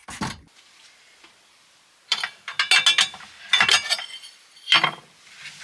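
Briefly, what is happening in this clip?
Aluminium kettle handled on a gas stove: its lid and body clink and rattle in a dense run of sharp metal knocks with a brief ring, after a few faint clicks and a soft knock.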